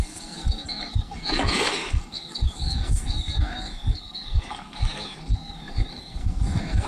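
Handling noise from a fishing rod and reel being worked while playing a fish, heard as irregular low knocks two to three times a second. A short rushing noise comes about two seconds in. Repeated high chirping calls sound in the background.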